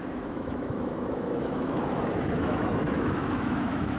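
A car's engine and road noise heard from inside the moving car, slowly growing louder.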